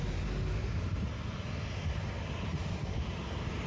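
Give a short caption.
Boeing 737 twin jet engines at low taxi power as the airliner rolls past close by on the runway: a steady rumble and hiss that grows louder.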